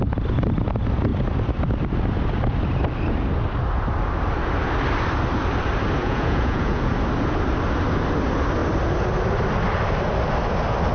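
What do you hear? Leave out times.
Steady road noise of a car being driven at road speed: tyre rumble and engine from the moving car, with no breaks.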